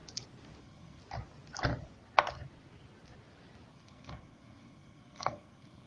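A metal spoon pressing thick quince paste with walnuts into a silicone mold cavity, giving a handful of faint clicks and soft knocks spaced irregularly, the sharpest about two and a half seconds in.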